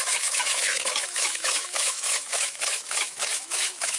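Hands squeezing and rubbing salted snail meat against the inside of a clay pot, a rhythmic wet scrubbing of about three to four strokes a second. The salt scrub is drawing the slime off the snail meat.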